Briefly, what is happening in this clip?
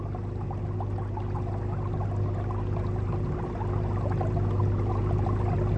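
Steady underwater ambience: a faint crackling, fizzing water noise over a low steady hum.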